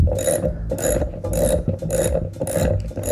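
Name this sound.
ratchet wrench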